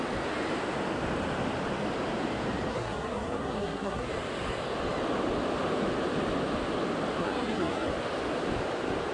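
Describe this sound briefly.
Ocean surf breaking and washing over a rocky shore in a steady rush, with wind buffeting the microphone.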